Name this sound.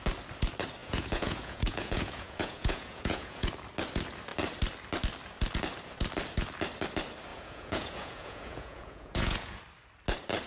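fireworks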